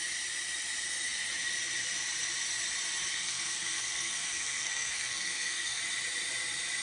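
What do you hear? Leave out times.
Toilet tank refilling after a flush: the fill valve hisses steadily with a faint whistle as water runs into the tank of a 1980 Universal-Rundle toilet.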